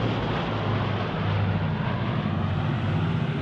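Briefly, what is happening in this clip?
Boeing B-29 Superfortress flying overhead, its four Wright R-3350 radial piston engines and propellers giving a loud, steady drone.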